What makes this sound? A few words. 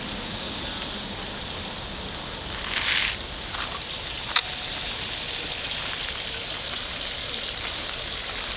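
fountain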